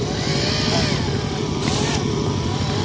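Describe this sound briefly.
Small RC tractor's motor and gearbox whining steadily, the pitch rising and falling in repeated swells as the machine drags a cultivator through soil.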